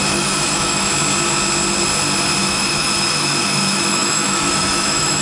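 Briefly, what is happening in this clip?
Rolls-Royce Dart turboprop of a Hawker Siddeley 748 running after start-up, its propeller turning.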